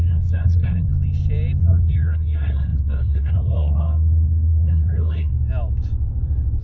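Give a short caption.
Car engine and road drone heard from inside the cabin while driving, a steady low hum that shifts in pitch a few times. A voice is heard over it.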